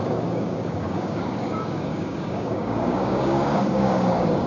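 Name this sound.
motorcycle engine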